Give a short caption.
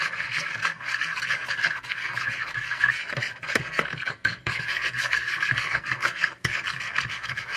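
Metal fork beating an egg with water in a mixing bowl, the tines scraping and clicking against the side of the bowl in a fast, steady rhythm.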